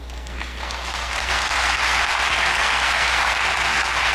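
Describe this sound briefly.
Audience applauding.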